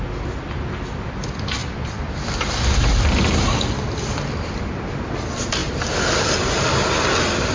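A tall door being pushed open by hand, with a few sharp clicks and a loud low rumble of the door moving about two and a half seconds in, followed by a steadier hiss of outdoor air.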